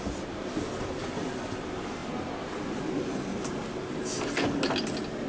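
A caravan's interior cabinet door being handled: one sharp latch click about four and a half seconds in, then a couple of lighter clicks, over a steady low background noise.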